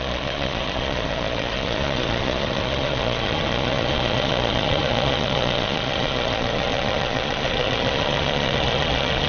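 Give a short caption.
John Deere 3040 tractor's diesel engine running steadily at low revs, with a knocking diesel note.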